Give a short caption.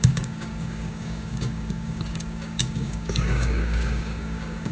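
Small metal nuts being picked up and threaded by hand onto the metal standoffs of a clear acrylic Raspberry Pi case: a few light, sharp clicks spread through a quiet stretch, with soft handling rustle in between.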